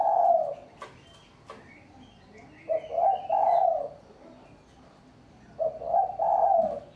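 Spotted dove (tekukur) cooing: three phrases of about a second each, roughly three seconds apart, in the small, thin 'mersik' voice type.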